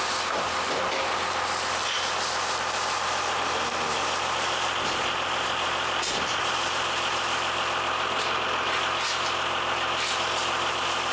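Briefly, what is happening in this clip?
A machine running steadily, an even, dense hum at a constant level.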